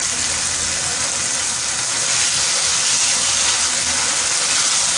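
Dried-fish curry sizzling steadily in hot oil in a frying pan while a spatula stirs it.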